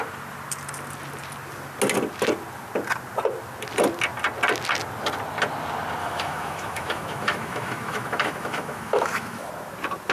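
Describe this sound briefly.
Socket ratchet clicking in quick runs as the small bolts holding a starter solenoid to the inner fender are turned, with scattered knocks and rattles of metal parts being handled.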